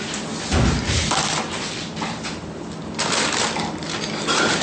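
Handling of stuffed fabric Christmas figures: a heavy thump about a second in as they are set down, then a few short rustles and knocks.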